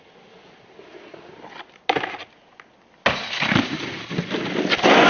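Snowboard on packed snow: a sharp knock about one and a half seconds in, then a sudden loud scraping hiss of the board's base and edges sliding across the snow, growing louder and steadier near the end.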